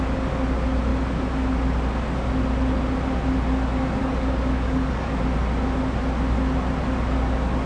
Sandiaoling Station, Ruifang District - In the station platform
In the station platform, Zoom H4n+ Rode NT4
New Taipei City, Taiwan